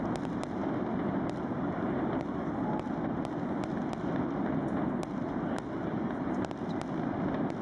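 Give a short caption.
Fireworks going off close by without pause: many sharp cracks and pops over a constant dense hiss.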